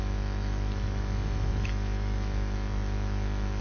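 Steady electrical hum made of many evenly spaced tones, with two faint keyboard clicks about two seconds apart.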